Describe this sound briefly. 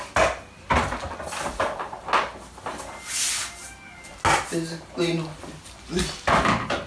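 Irregular thumps and knocks of a small ball bouncing on the floor and hitting a door-mounted mini basketball hoop, mixed with footsteps and jump landings.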